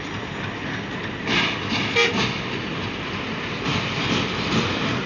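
Diesel-hauled passenger train running across a steel rail bridge, a steady noise that grows slightly louder toward the end. A short horn toot sounds a little over one and a half seconds in.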